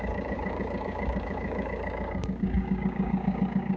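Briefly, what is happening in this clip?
Diesel car engine running.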